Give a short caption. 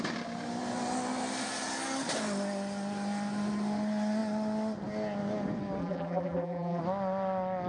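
Renault Clio R3 rally cars, each with a naturally aspirated 2.0-litre four-cylinder, at full throttle on a stage. The engine note climbs steeply and drops back at each quick upshift, again and again. It comes in three separate passes.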